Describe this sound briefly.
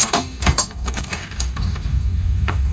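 A yurt's wooden door is unlatched and opened.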